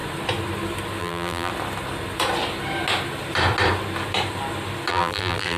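A steel spoon stirring thickened milk in a wide metal pan, knocking and scraping against the pan in a string of sharp clinks from about halfway through, over a steady low hum.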